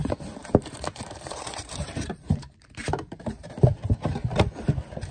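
A cardboard trading-card box being torn open and handled, with a run of irregular rustles, scrapes and small knocks as the flaps are pulled back and the wrapped packs inside are moved.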